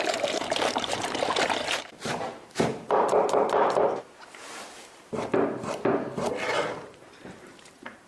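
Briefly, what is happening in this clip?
Food-preparation sounds.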